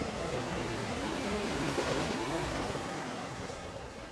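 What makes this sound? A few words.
ocean surf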